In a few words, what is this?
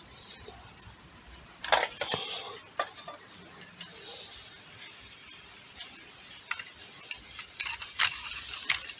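spinning top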